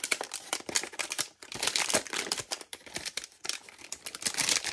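Paper wrapping crinkling and crackling as hands unfold it, a dense irregular run of small crackles with a couple of brief pauses.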